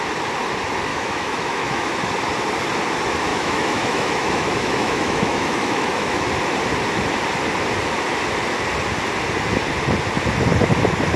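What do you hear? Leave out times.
Ocean surf washing steadily onto a beach.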